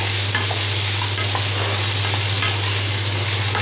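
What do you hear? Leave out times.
Chopped vegetables sizzling in hot oil in a nonstick kadai as a wooden spatula stirs them, with scattered light scrapes and taps of the spatula against the pan. A steady low hum runs underneath.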